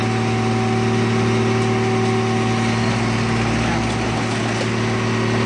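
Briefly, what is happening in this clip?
Car crusher's engine-driven hydraulic power unit running under load with a steady hum as the press lid lifts off a flattened car.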